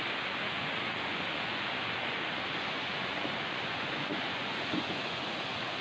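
Steady rushing of a rocky mountain stream, water pouring over boulders in shallow rapids.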